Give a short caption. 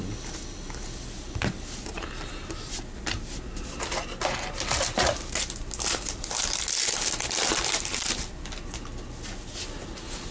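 Trading cards being handled and sorted by hand.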